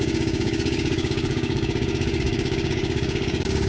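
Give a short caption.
Small engine of an outrigger banca running steadily under way.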